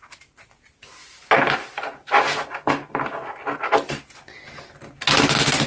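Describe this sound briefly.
Playing cards being handled.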